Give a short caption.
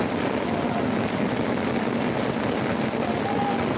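Heavy rain pouring steadily onto floodwater and a wooden boat.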